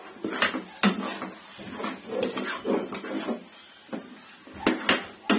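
Metal spoon scraping and clinking against a stainless steel karahi while stirring thick semolina-and-jaggery halwa, with repeated sharp knocks of the spoon on the pan and scraping between them. The halwa is stirred without pause to keep it from sticking to the bottom.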